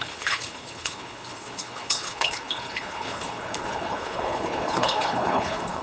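Warm water splashing and dripping in a stainless steel bowl as hands swish and squeeze fabric samples to rinse the gum paste out, with small scattered drips and a fuller sloshing swell near the end.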